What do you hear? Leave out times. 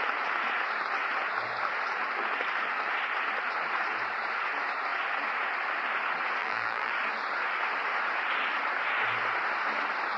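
Theatre audience applauding steadily.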